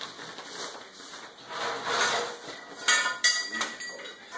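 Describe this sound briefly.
Steel frame tubes of a lawn sweeper's hopper clinking and knocking against each other as they are slid through the fabric hopper bag, with the bag rustling in between. The clinks come irregularly.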